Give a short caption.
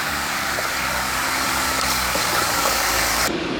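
Jeep Gladiator's engine running steadily at low speed as it crawls a rough dirt trail, with occasional sharp knocks and clunks from the rocky ground and suspension.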